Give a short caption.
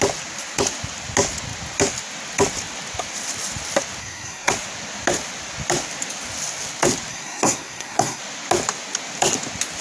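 Wood being chopped by hand with a bladed tool.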